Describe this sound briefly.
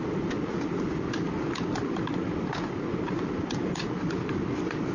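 Irregular sharp plastic clicks and taps as a hard plastic clamshell sunglasses holder is handled, opened and closed, over a steady low background hum.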